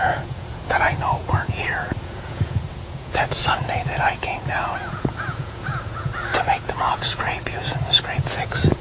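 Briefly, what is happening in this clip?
Whispered speech in short, hushed stretches, with a few sharp clicks in between.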